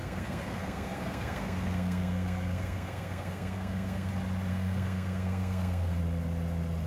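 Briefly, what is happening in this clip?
An engine running steadily with a low, even hum, its loudness swelling and easing slightly over the stretch.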